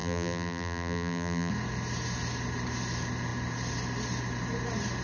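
Sandpaper being rubbed by hand over the putty-filled hair part of a small Nendoroid figure head. The sanding is faint under a steady low hum.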